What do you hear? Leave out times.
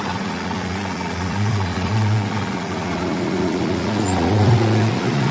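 An engine running steadily under a constant hum.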